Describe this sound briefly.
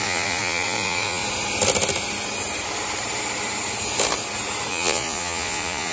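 Electric mixer running steadily at top speed, its whisk beating a thickening zefir mass until it wraps around the whisk.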